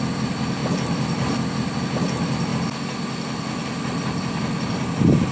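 AM General Hummer H1 crawling slowly over rocks, its engine running steadily at low revs, with a brief louder surge about five seconds in before the sound cuts off suddenly.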